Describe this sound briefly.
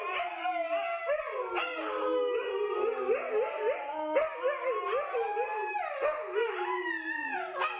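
Several Siberian huskies howling together in overlapping rising and falling calls mixed with short yips.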